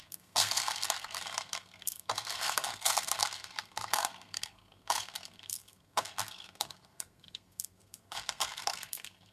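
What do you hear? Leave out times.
Loose plastic beads rattling and clicking as hands stir and pick through a pile of them on a tabletop, in short irregular bursts.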